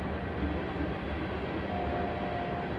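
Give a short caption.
Union Pacific coal train's cars rolling past: a steady rumble of wheels on rail.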